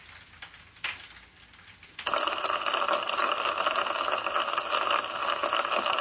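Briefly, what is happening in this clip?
Mr. Bubble Magic Bath Crackles dissolving in bath water: many sharp, irregular crackles and snaps, dense like popping candy.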